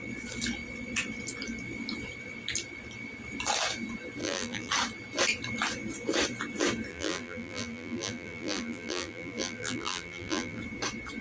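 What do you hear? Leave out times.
Close-miked chewing of a soft rolled egg omelette.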